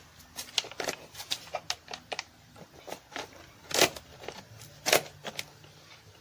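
Hand pop-rivet pliers squeezed stroke after stroke to pull a rivet through a plastic drip tray: a run of light clicks from the tool's jaws and handles, then two louder clicks about a second apart around the middle. The mandrel has not yet snapped, so the rivet is still being drawn tight.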